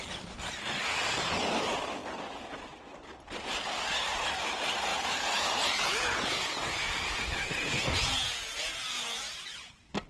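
Arrma Talion 6S RC buggy's brushless motor whining as it is driven across hard-packed dirt, the pitch rising and falling with the throttle, over tyre and gravel noise. A single sharp knock comes about nine and a half seconds in.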